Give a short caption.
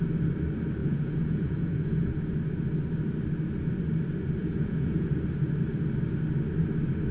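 Steady low rumble of airflow around the cockpit of an HK-36 Dimona motor glider gliding with its engine shut down and propeller stopped.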